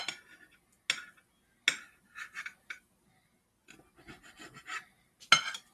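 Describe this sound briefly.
Knife cutting through a toasted sandwich: crunching, rasping strokes through the crisp toast in short bouts, with several sharp clicks of the blade against the plate.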